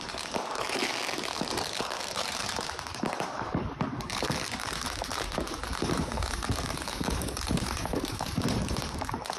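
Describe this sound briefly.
Consumer fireworks going off at close range: a constant run of bangs and crackles over a hiss of spraying sparks.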